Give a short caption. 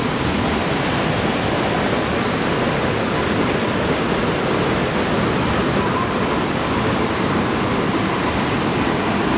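Waterfall plunging into its pool in a single drop: a steady, unbroken rush of falling water.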